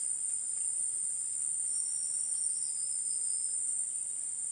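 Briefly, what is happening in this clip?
Steady high-pitched drone of forest insects, with a few faint short high notes over it. Occasional soft knocks and rustles break in.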